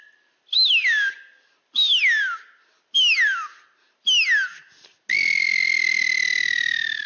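A man whistling through cupped hands into a microphone, imitating the call of the anu preto (smooth-billed ani): five short whistles, each falling steeply in pitch, about a second apart, then one long whistle held and slowly sinking in pitch.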